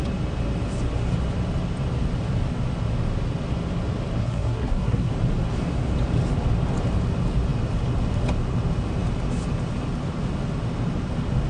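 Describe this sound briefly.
Vauxhall Agila's engine and tyre noise heard from inside the cabin as the car drives slowly along a town street, a steady low rumble.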